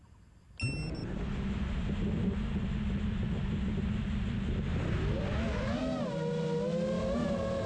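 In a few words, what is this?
drone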